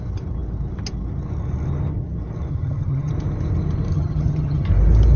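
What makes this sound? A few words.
truck engine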